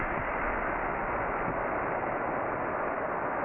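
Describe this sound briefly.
Steam jetting out of a homemade coal-fired boiler, built from a gas bottle, through its opened valve: a loud, steady hiss as the boiler vents its pressure.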